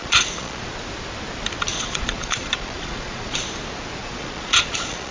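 Airsoft gunfire: two sharp cracks about four and a half seconds apart, with a quick run of fainter clicks between them.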